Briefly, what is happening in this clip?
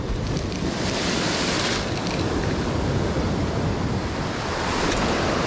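Ocean surf breaking and washing over a rocky shore, with wind buffeting the microphone.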